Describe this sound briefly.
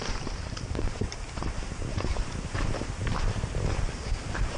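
Footsteps of a hiker walking a dirt and rocky trail, picked up by a body-worn camera: a steady run of thuds and light knocks with each step.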